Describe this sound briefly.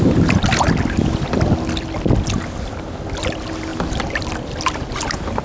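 Wind rumbling on the microphone, with small waves and paddle water splashing and slapping irregularly against a kayak's bow as it moves across choppy water.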